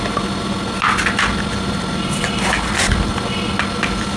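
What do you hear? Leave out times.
A few sharp knocks and clicks as a wooden board and the rotor of a brushless DC fan motor are set down and handled on a workbench.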